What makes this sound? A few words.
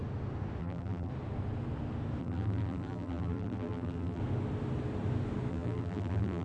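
motorboat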